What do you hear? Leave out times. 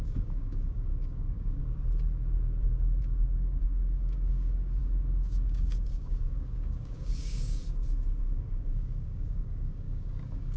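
Car interior noise while driving: a steady low rumble of engine and road, heard from inside the cabin.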